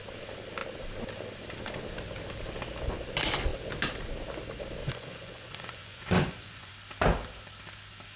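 Cooking on a kitchen stove: a steady faint sizzle with a louder hiss about three and a half seconds in, then two sharp knocks about a second apart.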